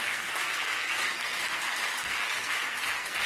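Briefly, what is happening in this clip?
Audience applauding.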